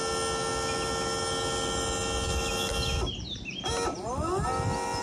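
Boatman Actor bait boat's electric propeller motors running out of the water at a steady high whine. They cut out about three seconds in and spin back up with a rising whine about a second later.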